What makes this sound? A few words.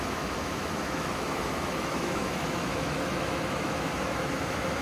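car wash dryer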